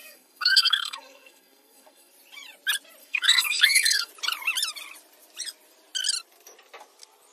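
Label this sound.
animal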